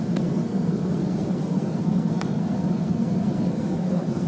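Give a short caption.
Steady cabin noise of an airliner in flight: engine and airflow noise inside the cabin, heaviest in the low range.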